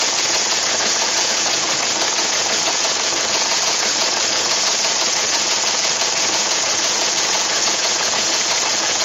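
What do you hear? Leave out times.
Teletype Model 15 page printer's typing unit printing continuously: a rapid, even clatter of its typebars striking, with the mechanism running steadily underneath.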